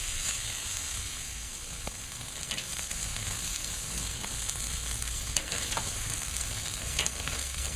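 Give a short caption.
Chicken drumsticks sizzling steadily on a hot charcoal grill grate.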